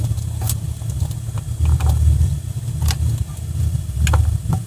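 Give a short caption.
Scattered small clicks and ticks of scissors snipping and of small hard plastic model parts being handled and fitted, over a steady low rumble.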